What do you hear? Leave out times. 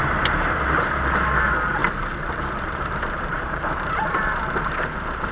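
Inside a moving car on a wet road.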